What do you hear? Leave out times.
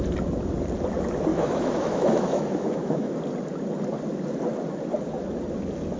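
Seawater washing and sloshing among the concrete tetrapods of a breakwater.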